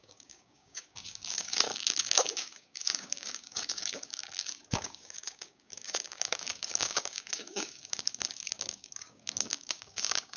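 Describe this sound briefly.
Plastic shrink wrap being torn and crinkled off a DVD case, in irregular crackling bursts.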